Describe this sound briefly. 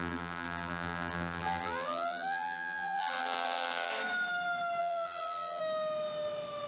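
Road traffic noise.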